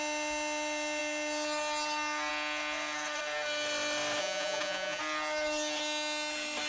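Handheld power tool running steadily with a buzzing whine as it trims the edge of a countertop panel around a galley sink cutout; a rougher rasping noise swells and eases in the middle as the tool bites into the panel.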